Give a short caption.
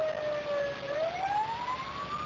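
Fire engine siren heard from inside the cab of a Jelcz GCBA 5/24 tender under way.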